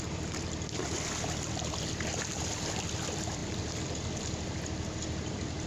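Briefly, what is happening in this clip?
Water churning and splashing in a crowded trout raceway at the suction hose of a Pescamotion 50 fish pump, over a steady low machine hum.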